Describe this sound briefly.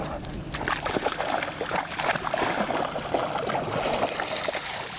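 Labrador retriever puppies splashing and sloshing through shallow water at the edge of a pond.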